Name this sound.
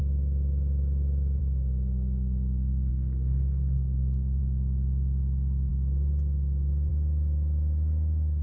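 car engine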